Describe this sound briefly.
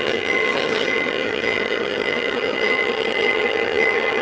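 Model diesel locomotive running on three-rail track with a steady mechanical hum of its motors and wheels.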